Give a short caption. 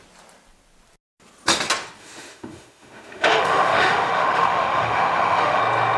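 Clicks and clatter of hand tools working on an electric motor.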